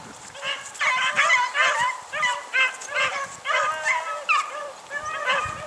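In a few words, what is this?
beagle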